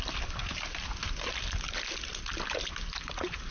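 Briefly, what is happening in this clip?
Footsteps tramping through wet mud and scattered dead sticks: irregular squelches, clicks and snaps, over a steady low wind rumble on the microphone.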